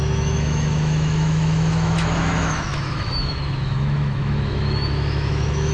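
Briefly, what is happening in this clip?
Cummins ISX diesel of a 2008 Kenworth W900L heard inside the cab, pulling hard as the truck accelerates toward highway speed. A high whistle climbs and holds with engine speed.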